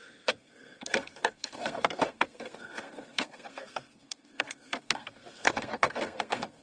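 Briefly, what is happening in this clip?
Irregular plastic clicks, taps and scrapes of a BMW E36 centre dashboard air vent being handled and shifted about in its dashboard opening.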